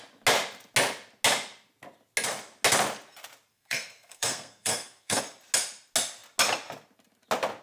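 Small hammer tapping a pressed-on seal off the end of a Ford Super Duty front axle shaft, working around it: sharp metallic taps with a short ring, about two a second, pausing briefly near the middle.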